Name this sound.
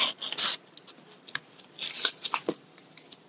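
plastic wrap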